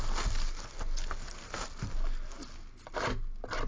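Plastic shrink-wrap being torn and crumpled off a sealed trading-card hobby box, in a series of irregular crinkling bursts.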